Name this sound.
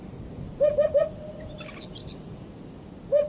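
hoopoe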